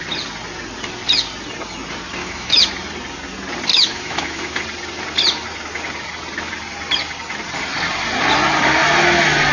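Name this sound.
vehicle engine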